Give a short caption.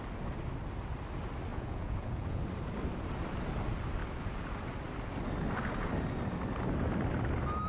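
Wind rushing and buffeting over the microphone of a camera on a paraglider in flight, steady with gusty swells; a faint thin whistle-like tone comes and goes over it.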